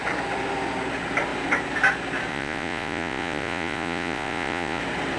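Steady factory machinery noise, with a few light metallic clinks in the first two seconds, from the machine that feeds high-speed steel drill blanks into an induction heating coil.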